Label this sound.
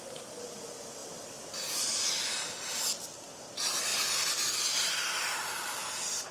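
paper cutting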